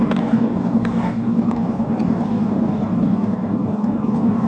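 Steady engine and road noise inside a moving car's cabin, with a low, even hum.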